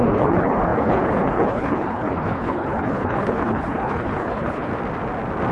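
Shortwave radio static from a Tecsun PL-380 portable receiver tuned to 9670 kHz: a steady, dull rushing noise with no clear speech from the station.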